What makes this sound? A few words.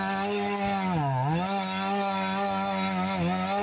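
chainsaw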